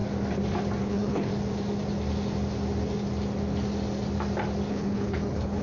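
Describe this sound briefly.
Chicken breast frying in a pan, a steady sizzle, with a steady low hum underneath. A few sharp clacks of kitchen utensils being handled on the counter break in.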